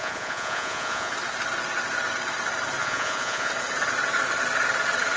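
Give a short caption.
Toy trains running on three-rail O-gauge track, including a Lionel 3927 track cleaning car.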